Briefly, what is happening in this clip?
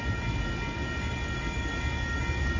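Diesel locomotive of a passenger train running slowly into a station platform.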